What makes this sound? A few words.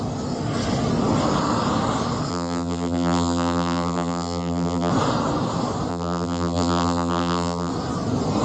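roofing torch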